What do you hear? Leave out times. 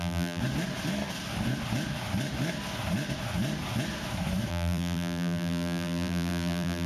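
Ford 351 Windsor V8 with a big cam, Demon carburettor and Flowmaster mufflers, running at idle and being revved.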